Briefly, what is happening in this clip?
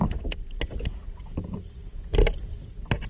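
Sea water slapping and splashing against a small plastic kayak's hull, with irregular sharp knocks and a steady low rumble of wind and waves on the microphone.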